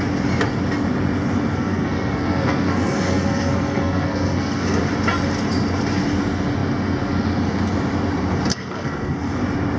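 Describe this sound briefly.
Diesel engines of Hitachi and JCB demolition excavators running steadily under load, with scattered clanks and rattles of rubble being worked.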